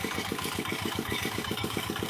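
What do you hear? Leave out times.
Single-cylinder diesel engine of a two-wheel hand tractor chugging steadily under load as it plows deep paddy mud.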